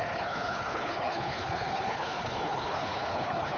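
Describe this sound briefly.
Basketball game sounds in a gym: a ball bouncing on the court under a steady murmur of voices from players and spectators.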